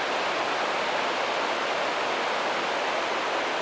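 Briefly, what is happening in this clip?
Steady, even rush of a waterfall's falling water, unchanging throughout.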